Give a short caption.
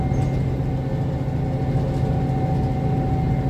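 Mercedes-Benz Conecto city bus under way, heard from the passenger cabin: the steady drone of its OM 457 hLA inline-six diesel together with road noise.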